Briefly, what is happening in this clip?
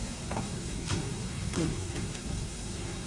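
Several light, irregular clicks of soldering tweezers' metal tips against a surface-mount electrolytic capacitor and the circuit board as they grip and shift.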